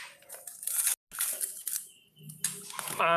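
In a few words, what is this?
paper bag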